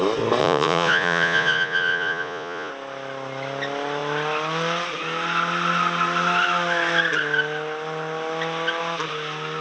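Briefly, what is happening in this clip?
A vehicle engine revved hard.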